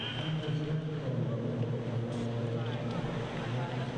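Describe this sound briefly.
Indistinct voices echoing in an indoor ice rink.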